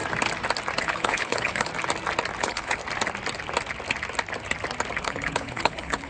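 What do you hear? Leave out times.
Stadium crowd applauding: many hands clapping steadily.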